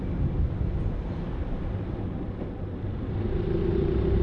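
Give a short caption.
A car driving slowly along a street.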